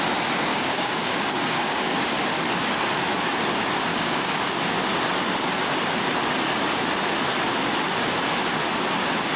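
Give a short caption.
Mountain stream rushing over boulders, a loud, steady wash of water that changes level abruptly a couple of times.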